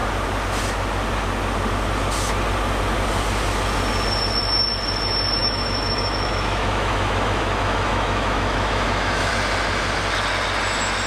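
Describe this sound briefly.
Diesel multiple-unit trains running at a station platform: a steady low engine drone and rumble.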